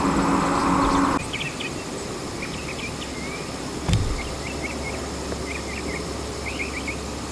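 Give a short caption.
Small backyard birds chirping over and over, short high calls scattered all through.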